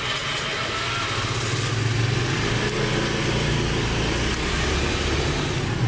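A motor vehicle's engine running close by, starting abruptly, with a steady low hum under a broad hiss.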